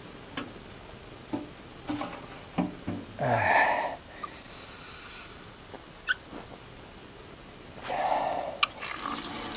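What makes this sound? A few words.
water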